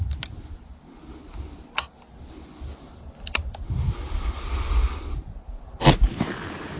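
A few faint, sharp clicks as the gun is handled and readied, then a single loud gunshot about five and a half seconds in, followed by a brief echo.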